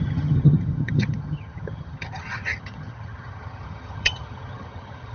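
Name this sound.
vehicle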